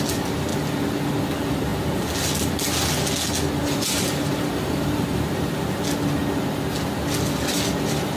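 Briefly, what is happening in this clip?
Small dried items clicking and rattling against a plate as fingers sort through them, in irregular light taps with a few sharper clicks, over a steady low hum.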